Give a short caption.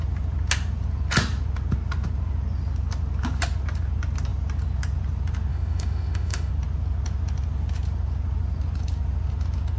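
Scattered plastic clicks and rattles from a Dyson V10 stick vacuum's clear bin as its red release lever and lid catch are pressed and worked by hand, the bin stuck shut and not opening.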